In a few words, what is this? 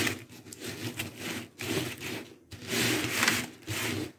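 handling noise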